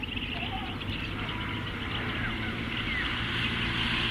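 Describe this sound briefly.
Outdoor lakeside ambience: insects trill in a rapid, pulsing chorus, with scattered bird chirps and a few sharp clicks.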